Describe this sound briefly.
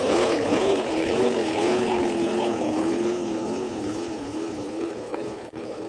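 Diesel pickup truck engine run hard under load while pulling a truck-pull sled.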